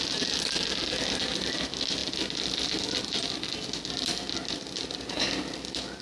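Pancake batter sizzling in butter in a nonstick frying pan, a fine crackle that slowly grows quieter.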